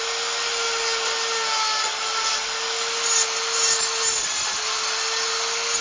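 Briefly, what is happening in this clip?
Electric die grinder with a Saburrtooth carbide taper bit running with a steady whine while grinding and texturing carved wood.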